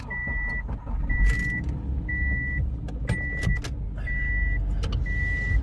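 A car's warning chime beeping six times, about once a second, each beep a short single high tone, over the low, steady running of a 2006 Subaru Forester's EJ25 engine just started. Two sharp clicks a little past halfway are the loudest sounds.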